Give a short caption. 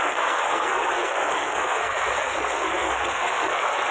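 River water rushing over rounded stones: a steady, even rush of flowing water.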